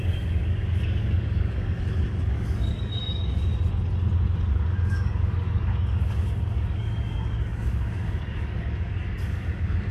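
Freight train passing at close range: a steady, loud low rumble of wheels and locomotives, with a few faint short high tones.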